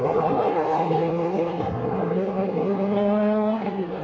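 Several Hypercar and GT3 race car engines running at once, their engine notes at different pitches rising and wavering over one another.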